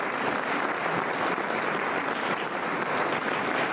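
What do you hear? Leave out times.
Audience applauding: steady, sustained clapping from a large crowd.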